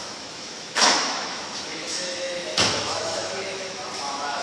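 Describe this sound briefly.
Repeated box-jump landings.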